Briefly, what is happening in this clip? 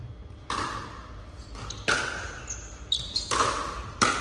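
A pickleball being played in a large echoing hall: a few softer knocks.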